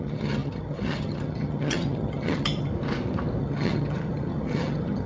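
Close-up chewing of a mouthful of cereal with milk: a run of brief crunches and clicks.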